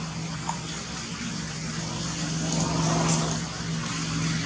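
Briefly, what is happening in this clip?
A steady low hum, like an engine running, over faint background noise.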